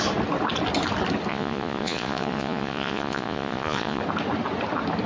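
Potato and cauliflower curry boiling in a pan on the stove: a steady bubbling hiss with many small pops.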